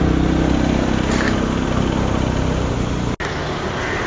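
A car's engine running close by, a steady low hum, which cuts off abruptly a little over three seconds in and gives way to quieter outdoor background noise.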